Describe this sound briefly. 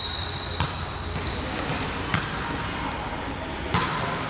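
Volleyballs being struck and bouncing on a gym court: about seven sharp smacks and thuds at irregular intervals.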